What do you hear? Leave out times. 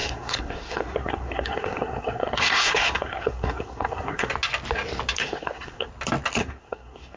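Close-miked eating sounds: soft banana being chewed.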